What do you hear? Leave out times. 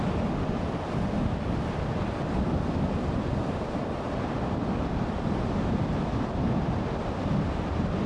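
Heavy storm surf breaking over and around a small fishing boat: a steady rush of churning, crashing water that keeps up without a pause.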